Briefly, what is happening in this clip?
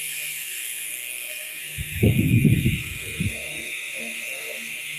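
Cosmetic tattoo machine (permanent-makeup pen) running with a steady, high-pitched buzzing whine.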